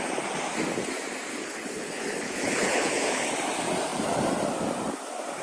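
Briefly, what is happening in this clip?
Small Gulf of Mexico waves breaking and washing up a sandy shore.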